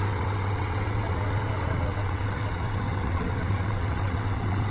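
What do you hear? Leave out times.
Diesel tractor engine running steadily under load while pulling a disc harrow through dry soil.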